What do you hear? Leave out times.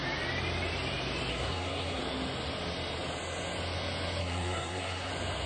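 Jet aircraft engine noise running steadily.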